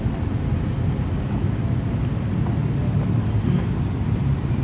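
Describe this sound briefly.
Steady low rumble of outdoor street ambience: road traffic noise mixed with wind on the microphone.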